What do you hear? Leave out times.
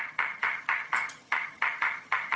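Ableton Live's groove preview.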